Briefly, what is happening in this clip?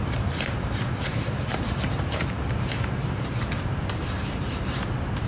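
Gloved hands rubbing a cloth rag over a wooden box to spread varnishing oil: scattered quick rustles and light scrapes, over a steady low hum.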